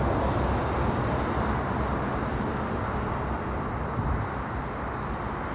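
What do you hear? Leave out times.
Jet engines of a Boeing 777 freighter (twin GE90 turbofans) running at taxi power: a steady rushing jet noise over a low rumble.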